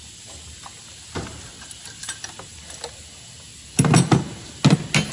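A 17mm spanner and a steel high-pressure diesel fuel pipe clinking against the engine as the pipe is undone and lifted off. There are a few light clicks and a single knock, then a quick clatter of sharp metallic knocks about three and a half seconds in.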